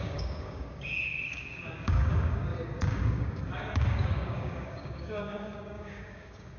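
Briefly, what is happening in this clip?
Basketball bouncing and thumping on a hardwood gym floor during play, with footfalls and short high sneaker squeaks. The sounds echo in a large hall.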